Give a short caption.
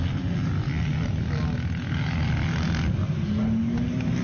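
Car engine revving loudly with a deep rumble.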